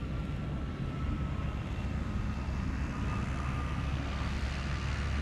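MiG-17 jet fighter's turbojet engine running as the jet rolls along the runway: a steady low rumble with a thin whine that slowly falls in pitch, growing gradually louder.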